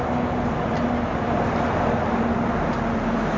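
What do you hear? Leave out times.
Road and traffic noise heard from a vehicle, with a semi-trailer truck passing close alongside.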